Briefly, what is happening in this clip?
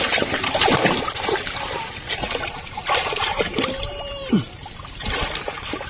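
Shallow pond water splashing and trickling as a wading man thrashes his arms through it and the floating water hyacinth, grabbing for fish, in a run of short irregular splashes.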